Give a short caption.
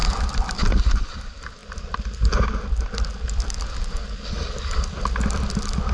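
Snowboard sliding and carving over snow, its edges scraping, with wind buffeting the camera microphone.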